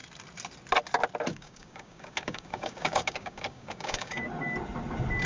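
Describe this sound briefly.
Clicks and handling noise in the car's cabin.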